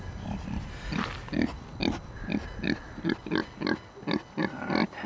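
A pig grunting over and over in short, quick grunts, about three or four a second, starting about a second in.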